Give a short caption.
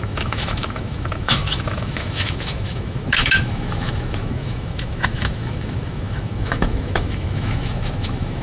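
Scattered metal clicks, clinks and knocks of hand tools and parts being handled at a car's front brake caliper.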